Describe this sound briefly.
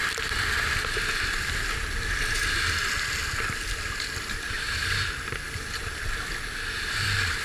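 Rushing white water of a river rapid heard from a kayak.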